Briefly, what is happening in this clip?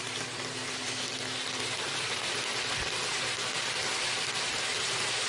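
Chayote squash strips and onion sizzling in hot oil in a wok over high heat, the sizzle growing steadily louder.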